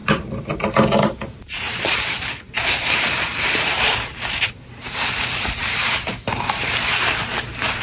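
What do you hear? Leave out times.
Scissors cutting fabric, with the cloth rustling and rubbing as it is handled.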